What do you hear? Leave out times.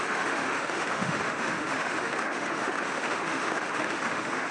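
A large crowd applauding steadily: dense, continuous clapping with no break.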